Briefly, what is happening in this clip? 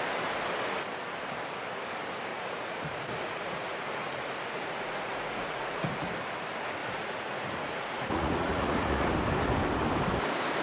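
River rapids running: a steady rush of whitewater, its level and tone changing abruptly a few times.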